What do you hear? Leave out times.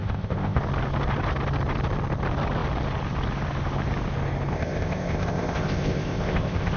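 Outboard motor of a small fiberglass boat running at a steady speed, a constant hum under the noise of wind buffeting the microphone.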